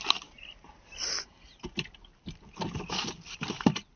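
Irregular knocks, scrapes and water splashes from a small boat as fish traps are handled on a pond. The loudest knock comes about three and a half seconds in.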